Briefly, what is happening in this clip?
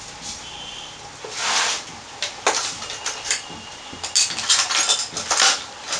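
Irregular clicks, clinks and rattles of metal and plastic parts being handled inside an opened Canon iR3300 photocopier.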